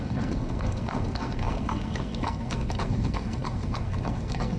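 A dog eating raw food from a stainless steel bowl, biting and crunching at a frozen turkey steak, with sharp crunches about three a second.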